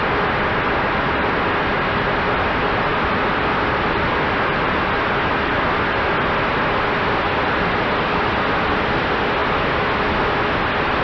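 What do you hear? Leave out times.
Steady loud rush of airflow over a model plane's onboard camera, with a faint steady whine from its electric motor and propeller.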